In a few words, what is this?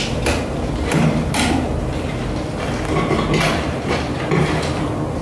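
cat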